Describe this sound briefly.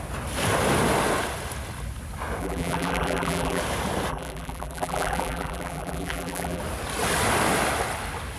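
Small waves breaking and washing up a pebble beach.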